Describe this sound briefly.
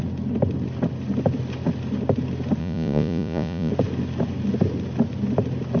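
Steady low hum of a running car engine heard from inside the vehicle.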